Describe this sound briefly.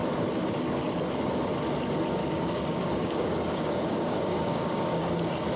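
Boeing 737 flight-deck noise as the jet rolls along the runway: a steady hum of engines and airflow, with a faint constant whine, unchanging in level.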